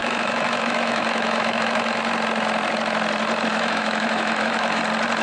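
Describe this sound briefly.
1979 Evinrude 35 hp two-stroke outboard motor, cowling off, running steadily at idle while it warms up in a test tank.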